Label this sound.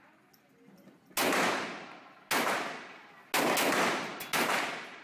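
pistol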